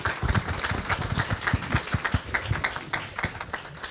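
Audience applauding: a dense run of hand claps that thins out toward the end.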